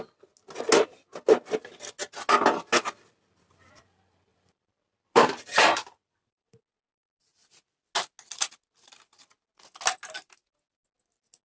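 Clatter and scraping of an old stereo cassette player's rusty sheet-metal cover being lifted off the chassis, then handling of its loose parts, in several short bursts with quiet gaps between them.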